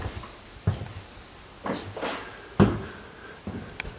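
Footsteps on bare wooden floorboards, about one step a second, with the loudest step near three seconds in.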